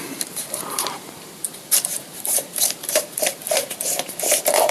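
Handling of a metal film SLR camera as its screw-mount lens is twisted off the body: a string of light clicks and scrapes through the middle.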